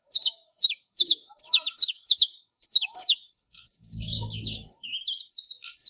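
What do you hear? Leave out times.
Saffron finch singing: a long, dense run of quick, high chirps and warbled notes.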